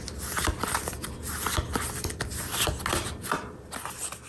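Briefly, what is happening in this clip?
Pokémon trading cards sliding and flicking against each other as a freshly opened stack is thumbed through card by card: faint scattered clicks and rustles.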